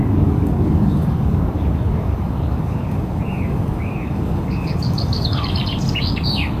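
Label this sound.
songbird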